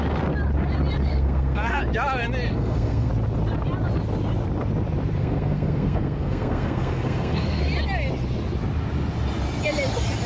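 Wind buffeting the microphone over the steady low rumble of the engine and tyres, heard from the open bed of a moving pickup truck.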